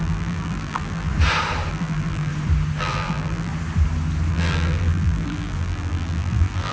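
A man breathing hard through ring dips, with a sharp, forceful exhale about every second and a half, over a steady low hum.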